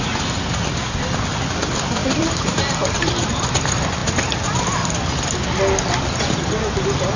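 Horse's hoofbeats as it canters on a sand arena, with indistinct voices talking in the background.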